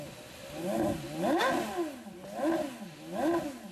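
Porsche Carrera GT's 5.7-litre V10 revved while standing still. It comes down from a start-up flare, is blipped four times, the pitch rising and falling sharply each time with the second blip the highest, and settles to idle near the end.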